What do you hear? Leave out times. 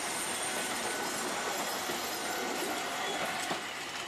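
Alishan Forest Railway narrow-gauge passenger cars rolling past close by, wheels clattering over the track joints with some squeal on the curve.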